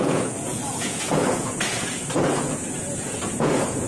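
Demolition of a steel-frame stall: several irregular knocks and bangs as workers pull apart and strike the metal frame, each dying away over about half a second, with voices and a steady hiss behind.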